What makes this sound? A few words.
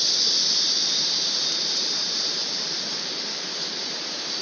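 insects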